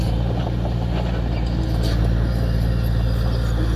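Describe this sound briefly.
Heavy earthmoving machinery's diesel engine running steadily, with a few brief high squeaks over it.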